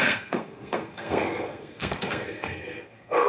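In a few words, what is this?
breathing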